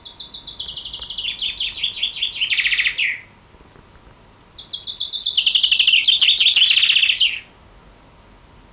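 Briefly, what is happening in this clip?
Common chaffinch singing.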